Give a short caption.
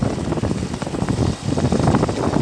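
A running engine with wind buffeting the microphone, mixed with the irregular beats of a horse's hooves trotting on a dirt track.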